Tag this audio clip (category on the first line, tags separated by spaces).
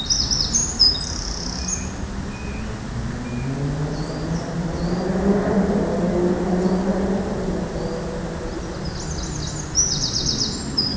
Soundscapes > Nature
raspberry-pi Dendrophone natural-soundscape sound-installation